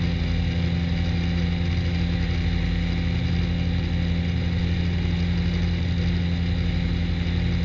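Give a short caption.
Skyranger ultralight's Rotax 582 two-stroke twin engine and propeller droning steadily in cruising flight, heard from a mic outside on the wing strut.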